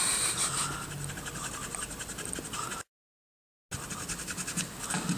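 Rubber eraser scrubbed quickly back and forth on the plastic back cover of a Nexus S phone, a dry scratchy rubbing, to rub off the printed logo. The sound cuts out completely for about a second a little past halfway, then the rubbing resumes.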